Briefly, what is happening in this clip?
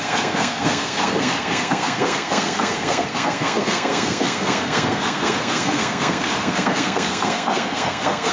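Passenger coaches of a train rolling past close by, their wheels clicking over the rail joints in a loud, steady clickety-clack.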